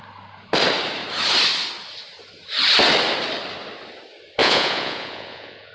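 Aerial fireworks bursting overhead: four loud reports in quick succession, two sudden bangs and two swelling rushes, each trailing off slowly.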